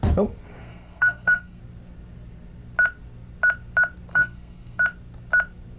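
Honeywell L5210 alarm panel's touchscreen giving a short beep for each key pressed on its on-screen keyboard: eight identical high beeps at an uneven typing pace.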